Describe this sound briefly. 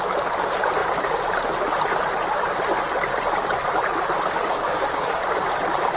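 Flowing river water making a steady, even rushing sound with no change in level.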